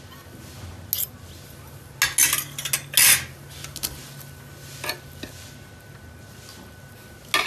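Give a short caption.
Metal serving spoon and fork clinking and scraping against a metal pot and tray as rice is scooped out: scattered sharp clinks.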